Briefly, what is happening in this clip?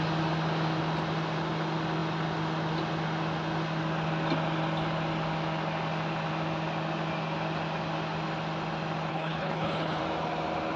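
Car engine idling with the air conditioning switched on: a steady low hum under an even rushing noise.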